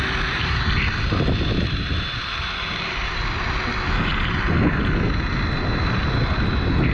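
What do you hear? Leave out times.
Zipline ride: the trolley's pulleys running along the cable and wind buffeting the handheld microphone, a steady rushing rumble.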